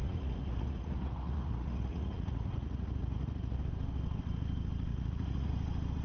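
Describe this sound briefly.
Harley-Davidson Sportster Iron's V-twin engine, fitted with a 1200 upgrade kit and Screamin' Eagle slip-on exhausts, running steadily under way at road speed with a deep, even note.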